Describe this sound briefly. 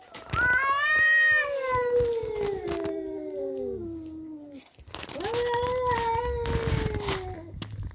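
Two tabby tomcats yowling at each other in a standoff: six long, drawn-out wails, each sliding down in pitch, with short pauses between them.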